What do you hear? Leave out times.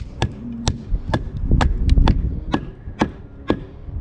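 Hatchet chopping kindling from a split log.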